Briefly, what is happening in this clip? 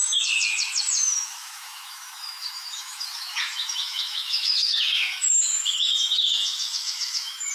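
Songbird singing.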